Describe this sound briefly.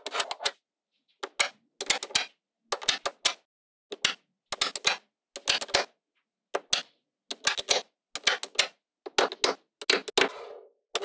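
Small magnetic balls clicking and snapping together in quick rattling runs of clicks, a dozen or so short runs separated by brief silences.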